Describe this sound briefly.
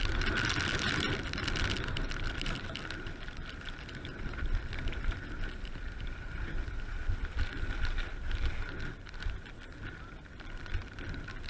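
Mountain bike ridden fast down a wet gravel track: a continuous rough rattle of tyres and bike over the stones.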